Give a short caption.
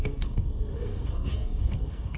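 Small clicks and taps of tweezers and fingers placing and pressing strips of double-sided adhesive tape onto a phone's battery bay, over a steady low hum.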